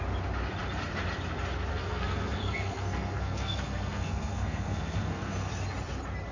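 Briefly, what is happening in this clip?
Bulldozer's diesel engine running steadily under load, a deep drone with dense metallic clatter from its steel tracks.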